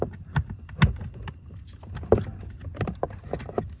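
Plastic wiring-harness connector and its braided loom knocking and clicking against the fuse box as the connector is worked up into its socket under the dash: irregular light clicks and taps, the sharpest about a second in.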